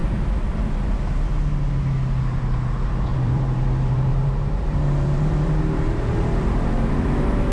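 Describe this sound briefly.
Audi S3's turbocharged four-cylinder engine and road noise heard inside the cabin while driving, the engine note rising and falling a few times as the car speeds up and slows down.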